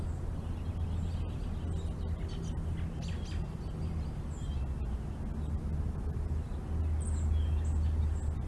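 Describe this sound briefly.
Scattered short bird chirps and calls over a steady low rumble.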